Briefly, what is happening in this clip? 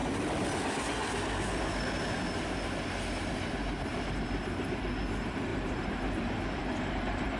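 Union Pacific double-stack container freight train passing at speed: a steady loud rumble and clatter of steel wheels on the rails, with some wheel squeal.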